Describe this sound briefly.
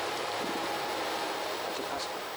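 Steady background noise of the billiards venue with a few faint, brief sounds; no cue strike is heard.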